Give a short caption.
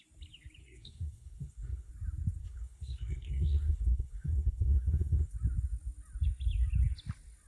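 Small birds chirping repeatedly over a loud, irregular low rumble on the microphone.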